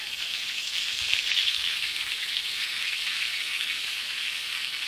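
Pork chops frying in hot oil in a pan: a steady sizzle.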